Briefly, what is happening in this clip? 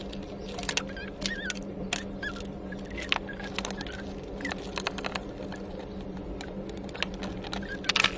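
Irregular small clicks, taps and knocks of toy-kitchen parts being handled during assembly: white panels lifted and set down, small fittings shifted. A steady low hum runs underneath.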